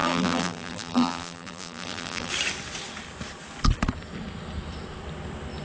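Nylon tent fabric rustling and being handled as a small dog moves out through the open tent door. There is a short gliding voice-like sound at the very start, and a sharp knock about four seconds in, the loudest sound.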